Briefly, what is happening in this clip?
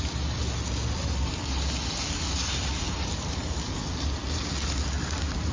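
Boiled potatoes sizzling in oil on a hot gas-grill griddle plate as they are pressed flat, the sizzle swelling louder a couple of times.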